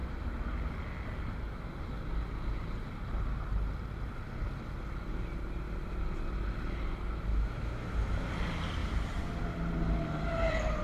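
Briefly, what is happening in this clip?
Motorcycle riding on a busy road: steady wind rush on the microphone over the engine and road rumble.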